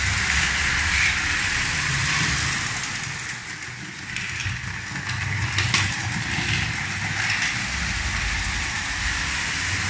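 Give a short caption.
Lego 12-volt Western train (set 726) running on its plastic track: a steady motor and wheel rattle, with a few sharp clicks along the way.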